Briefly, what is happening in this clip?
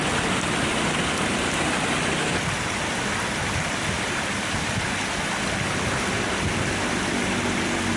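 Steady rushing of water pouring from an outlet in the concrete bank into the river.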